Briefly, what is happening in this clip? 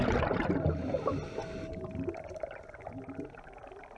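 Scuba diver's regulator underwater.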